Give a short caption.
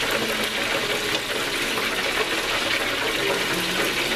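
Chicken tenders deep-frying in a T-Fal electric deep fryer's oil at about 180 °C (356 °F): a steady bubbling sizzle.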